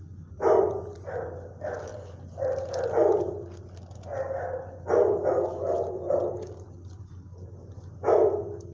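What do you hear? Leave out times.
A dog barking repeatedly in a kennel.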